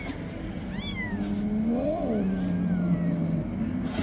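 Two high, falling mews from newborn kittens, then a long low growling yowl from the feral mother cat that rises, falls and holds for about two seconds: an angry, defensive cat. A short hiss near the end.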